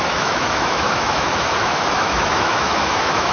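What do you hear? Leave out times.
Steady rain falling on grass and trees: a continuous, even hiss with no breaks.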